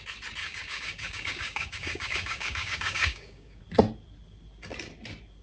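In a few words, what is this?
sandpaper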